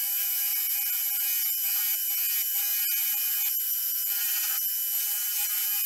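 Machine spindle motor spinning a cloth buffing wheel, a steady high-pitched whine and buzz, while a knife handle is buffed on the wheel with polishing compound.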